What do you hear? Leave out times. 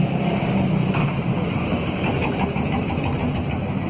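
Several motorcycles, cruisers and motor trikes among them, pass slowly in procession with their engines running steadily at low speed.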